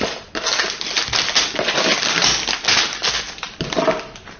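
Cardboard LEGO set box being opened and handled, with plastic bags of LEGO pieces crinkling and rattling as they come out onto the table: a quick, uneven run of crackles and clicks.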